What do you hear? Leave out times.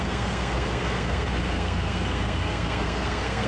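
Amphibious vehicle's engine running with a steady low drone while it sits on a ship's flooded well-deck ramp, over the wash of sea water surging around it.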